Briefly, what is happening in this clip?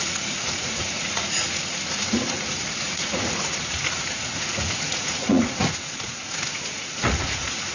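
Whole fish and ginger pan-frying in oil in a nonstick pan.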